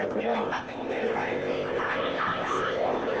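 Several people talking over one another: indistinct overlapping chatter.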